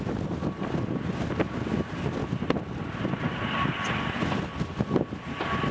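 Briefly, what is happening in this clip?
ATR 72 twin-turboprop on a low approach, its engine and propeller drone with a steady whine growing louder as it comes in.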